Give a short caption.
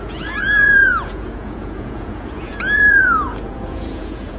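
Young kitten meowing.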